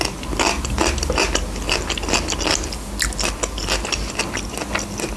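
A person chewing a mouthful of stuffed bell pepper, with irregular short clicks and smacks of the mouth throughout.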